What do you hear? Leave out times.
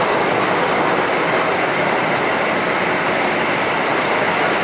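Airbus A320's twin jet engines at idle thrust as the airliner taxis, a steady noise that stays even throughout.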